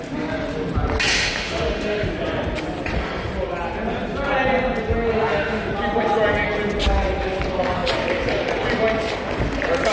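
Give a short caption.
Echoing chatter of voices in a large sports hall, broken by a few sharp clashes of steel sparring longswords, some with a brief metallic ring, and thuds of footwork on the hall floor.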